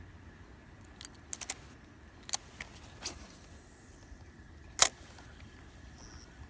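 Small sharp clicks and taps of fishing tackle being handled: several scattered over a couple of seconds, then one louder knock about four and a half seconds in, over a low steady rumble.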